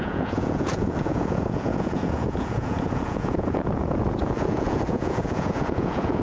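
Wind buffeting the microphone of a camera filming from a moving car: a loud, steady, rumbling rush with a short tick about a second in.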